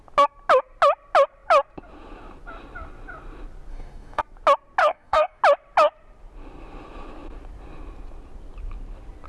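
Turkey yelps: two loud runs of about six evenly spaced notes each, one at the start and one about four seconds in.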